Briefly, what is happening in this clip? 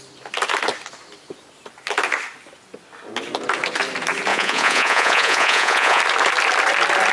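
A group of people applauding.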